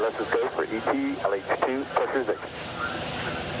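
Speech: a person's voice talking, with a short pause near the end.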